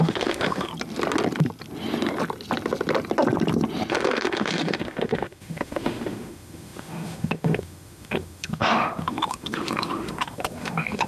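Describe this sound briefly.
Close-up mouth sounds of brown sugar bubble tea being sucked up a wide straw: irregular slurps of milk tea and tapioca pearls.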